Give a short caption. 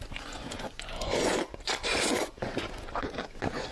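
Close-miked eating.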